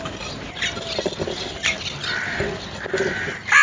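House crows cawing: a few quieter caws from about halfway through, then one loud caw near the end.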